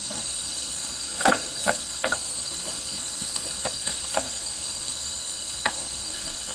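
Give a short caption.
A replacement alternator being seated by hand against its engine mount, giving a few sharp metal clunks.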